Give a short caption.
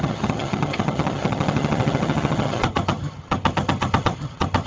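Massed machine-gun fire: several guns firing long bursts together in a dense, rapid rattle.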